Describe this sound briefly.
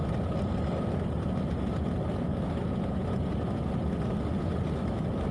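Steady car-cabin noise from a car driving at road speed: a constant low engine and tyre rumble.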